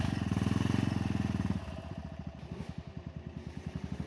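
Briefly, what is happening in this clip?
Off-road motorcycle engines. For the first part a more distant bike revs up and down, its pitch rising and falling several times.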